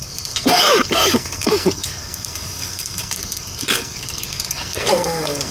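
A man coughing and groaning in pain: a few short strained coughs and groans about a second in, a sharp click near four seconds, and a longer falling groan near the end.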